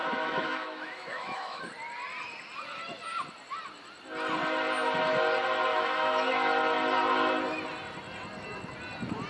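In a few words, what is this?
horn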